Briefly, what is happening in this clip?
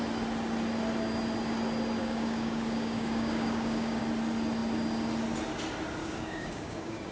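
New York City subway train standing at the station platform, its equipment humming steadily.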